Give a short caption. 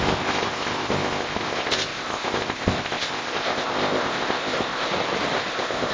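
Heavy rain falling steadily in a downpour.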